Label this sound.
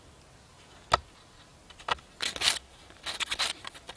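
knife carving wood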